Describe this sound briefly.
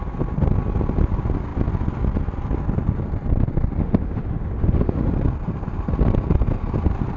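Motorcycle riding noise picked up by a helmet-mounted camera: heavy wind buffeting over the engine.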